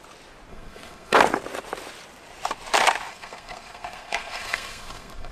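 Wood cracking and knocking: one loud, sharp crack about one and a half seconds in, a second, slightly longer crack about a second and a half later, then a few lighter knocks.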